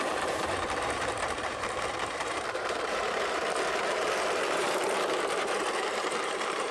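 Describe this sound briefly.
Hard plastic wheels of a toy bottle car loaded with die-cast cars rolling over brick paving.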